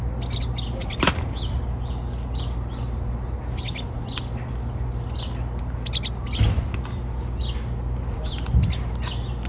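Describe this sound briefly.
A flock of pine siskins calling, with many short, high chirps scattered throughout over a steady low rumble.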